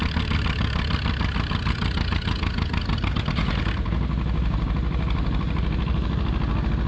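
Antique farm tractor engines, an Oliver 66 and a John Deere B, running steadily at idle while hitched together by a double-tree beam to a pulling sled. A hissy upper layer over the engine sound drops away about four seconds in.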